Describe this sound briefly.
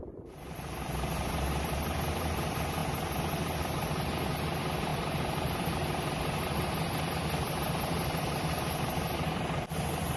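Aircraft engines running loud and steady with a low hum as an airliner taxis.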